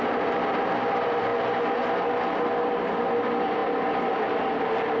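Pack of NASCAR Camping World Truck Series race trucks' V8 engines running at speed around the oval: a loud, steady drone with several held tones.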